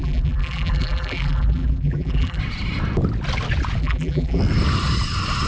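Wind buffeting the microphone over water splashing around a kayak. About four and a half seconds in, a steady high whirring starts and carries on.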